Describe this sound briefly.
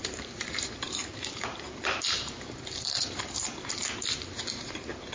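A person eating sauced fried chicken wings close to the microphone: biting and chewing, with short sharp crunches at irregular intervals, some coming in quick clusters.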